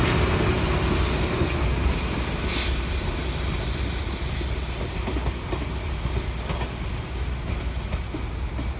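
Passenger railroad coaches rolling away down the track: a steady low rumble of steel wheels on rail that slowly fades as the train recedes, with a sharp click about two and a half seconds in.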